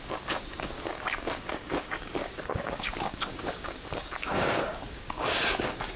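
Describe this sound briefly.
Close-miked eating of stir-fried noodles.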